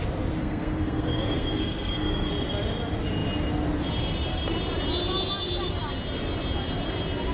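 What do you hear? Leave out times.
Steady road traffic rumble with faint background voices talking, and a thin high-pitched whine that comes and goes.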